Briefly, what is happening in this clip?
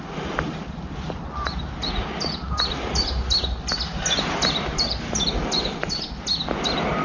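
Outdoor ambience with wind rumbling on the microphone.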